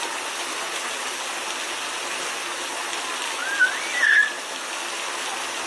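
Steady hiss and splatter of water running from a keeper's hose while an African elephant drinks from it. About four seconds in comes a brief, high, wavering call, the loudest sound here.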